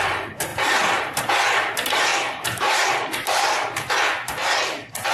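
Small magnetic balls clicking sharply as strands snap together, roughly once or twice a second. Between the clicks come short rolling, scraping sounds of the ball strands sliding over the tabletop.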